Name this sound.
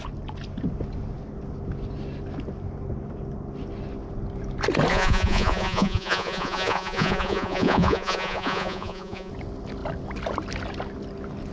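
water splashing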